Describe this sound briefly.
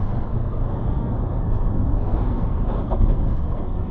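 Car driving noise: a loud, steady low rumble of engine and road, with a few faint clicks.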